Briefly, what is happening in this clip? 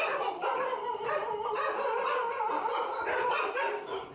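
Kennelled Thai Ridgeback dogs barking over and over in quick, sharp barks.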